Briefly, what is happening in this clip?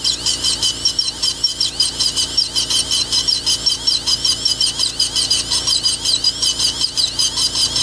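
High-speed straight-shaft dental drill, spinning a carbide bur at around 400,000 RPM, engraving stainless steel.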